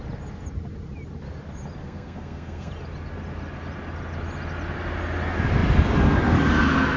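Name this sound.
engine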